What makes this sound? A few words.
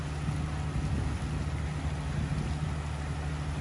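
diesel engine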